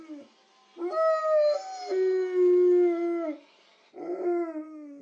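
Dog howling in response to a fire truck siren: a short howl, then a long howl that steps down in pitch, then a last falling howl that trails off near the end.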